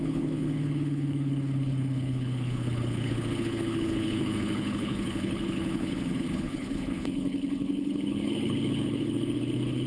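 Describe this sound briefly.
Dodge Charger R/T's 5.7-litre Hemi V8 running through an aftermarket Daytona exhaust while the car is driven at speed. The engine pitch mostly drifts slowly down.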